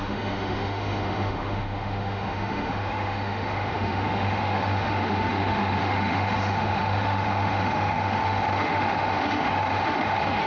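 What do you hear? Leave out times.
London Overground Class 172 diesel multiple unit running: a steady low engine hum with a steady whine above it.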